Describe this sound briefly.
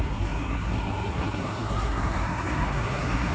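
Single-deck diesel bus moving off and driving close past.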